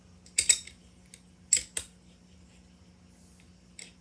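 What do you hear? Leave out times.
Irregular metal clicks and clinks as a carbon fiber air bottle is handled and screwed into the metal bottle adapter of a PCP air rifle, over a steady low hum.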